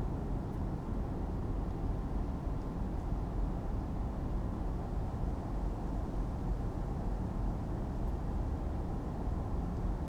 above Jezeří castle, Sunday afternoon, constant drone coming from the huge open cast mine (Sony PCM D50, Primo EM172)